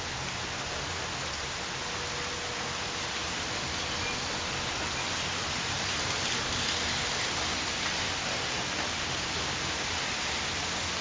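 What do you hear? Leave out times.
Steady rain falling, an even hiss, with a few single drops ticking now and then.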